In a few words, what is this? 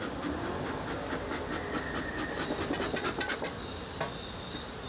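bee smoker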